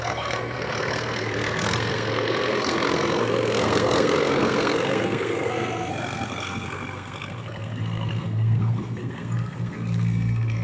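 Diesel engine of a Mahindra 475 DI tractor pulling a loaded trolley. It grows loudest as the tractor passes close, about three and a half to four and a half seconds in, then settles to a steady low hum as it drives away.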